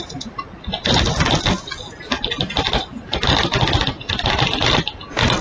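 Quick, light clicks and taps in several short clusters: resin diamond-painting drills being picked up and pressed onto the sticky canvas with a drill pen.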